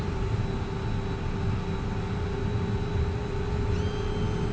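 Steady cockpit hum of a Cessna Citation M2 taxiing with its twin Williams FJ44 turbofans near idle. About four seconds in, a faint higher whine slides up and then holds.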